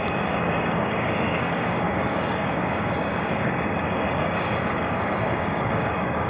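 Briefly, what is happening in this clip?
ROPA self-propelled sugar beet harvester running steadily: a continuous, even mechanical rumble with a faint steady high whine.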